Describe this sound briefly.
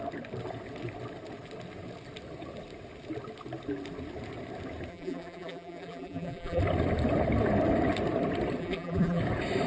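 Muffled underwater bubbling and rumble of a scuba diver's exhaled breath.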